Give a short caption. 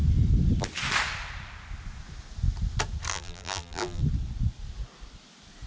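A single rifle shot from a Sako Quad bolt-action rimfire in .22 LR, a short sharp crack with a brief echoing tail.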